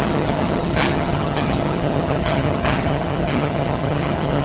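Steady rushing, churning water noise from the aerated biological basins of a wastewater treatment plant, where air bubbles up through the activated sludge. A faint steady hum runs through most of it.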